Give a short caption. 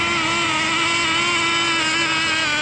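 Several radio-controlled racing boats running at speed, their motors making overlapping high-pitched tones that waver and shift in pitch as the boats race and turn.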